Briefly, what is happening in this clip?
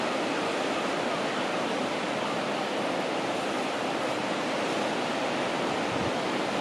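Steady wash of sea surf breaking on the shore.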